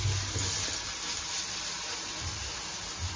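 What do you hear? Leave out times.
Chana dal fritter batter shallow-frying in a little oil in a frying pan.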